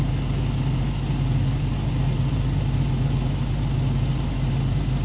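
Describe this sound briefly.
Heavy diesel engine running steadily as a SANY SY200C crawler excavator hauls itself up onto a truck's flatbed.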